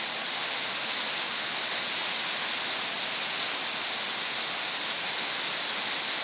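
Heavy rain falling steadily on a wet road, a dense, even hiss.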